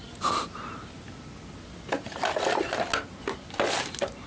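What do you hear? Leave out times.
Paper rustling and crinkling in irregular strokes as a folded sheet is opened out and handled.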